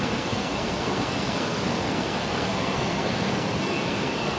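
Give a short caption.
Steady factory-hall noise as a car rolls slowly through at low speed.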